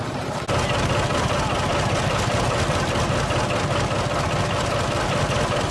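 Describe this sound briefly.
Antique tractor engines running at low speed as tractors drive slowly past, mostly a John Deere two-cylinder row-crop tractor.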